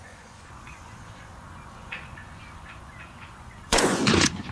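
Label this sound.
pistol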